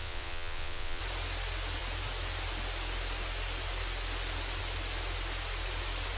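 Loud, steady hiss of static-like noise with no pitch and no breaks.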